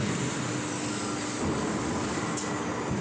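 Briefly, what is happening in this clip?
Induction heating forging machine with its automatic bar feeder running.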